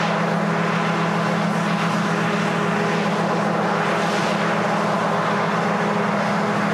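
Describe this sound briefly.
Steady, unchanging multirotor camera drone propeller hum, with two close pitches held throughout.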